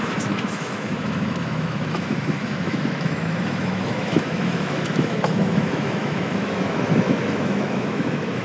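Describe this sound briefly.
Wind rumbling on a phone microphone carried on a moving bicycle, mixed with street traffic noise.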